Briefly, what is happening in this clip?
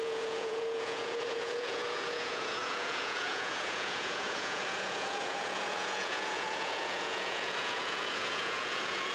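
Airbus A330's Rolls-Royce Trent 700 turbofans running up for takeoff: a steady jet roar with engine whines that climb slowly in pitch.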